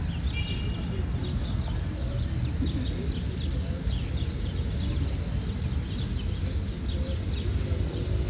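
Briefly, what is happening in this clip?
City park ambience.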